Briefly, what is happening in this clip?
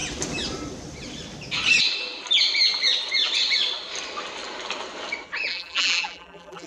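Many birds calling and chirping at once in dense, overlapping bursts, with wings flapping as birds fly in and out of a feeding flock.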